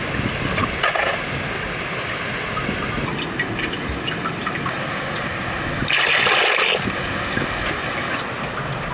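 Salt-spring brine poured into a plastic bucket: one short, loud splash about five and a half seconds in, with a smaller slosh a little after one second.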